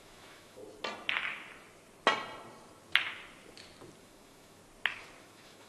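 A snooker shot: the cue tip clicks against the cue ball, then the balls knock together with sharp, ringing clicks, about five in all over some four seconds. The loudest click comes a little past one and a half seconds in.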